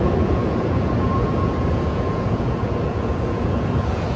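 N700-series Shinkansen bullet train pulling into the station alongside the platform: a steady, loud rush of wheel and air noise, with a faint steady whine that fades out about three and a half seconds in.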